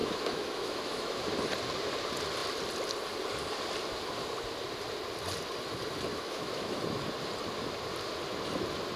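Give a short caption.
Water rushing and splashing along the hull of a sailing yacht under way, with wind noise on the microphone.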